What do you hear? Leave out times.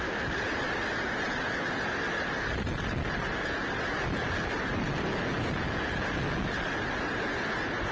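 Violent storm wind from a small tornado and its straight-line winds buffeting a security camera's microphone: a loud, unbroken rushing noise with a steady high tone running through it.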